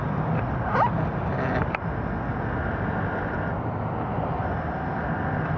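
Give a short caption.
Steady outdoor background noise, like wind and distant traffic on a phone microphone.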